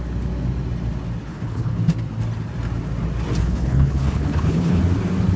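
Land Rover Series 4x4 engine running under way, its note climbing and getting louder in the second half as it is driven harder. Two sharp knocks, a bit over two seconds apart, as the vehicle jolts.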